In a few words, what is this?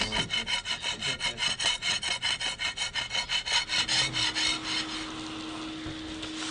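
scraper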